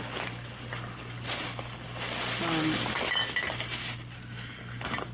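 Handling noise of Wet n Wild liquid lipstick tubes clinking and rattling against one another as they are taken out of a bag and set down, with bag rustling and a burst of sharper clinks just before three and a half seconds in.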